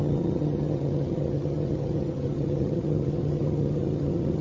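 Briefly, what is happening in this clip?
Vehicle engine running steadily under way, an even droning note that holds the same pitch throughout.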